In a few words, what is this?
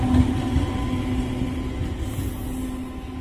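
train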